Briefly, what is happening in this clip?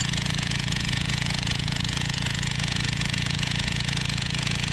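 Toolman LT5105 14-amp electric jackhammer hammering steadily without pause, its chisel bit breaking into an old concrete foundation.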